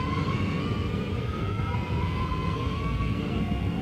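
Alstom Metropolis metro train accelerating away from the platform: its traction motors whine in a pitch that climbs, drops back and climbs again in steps, over a low rolling rumble.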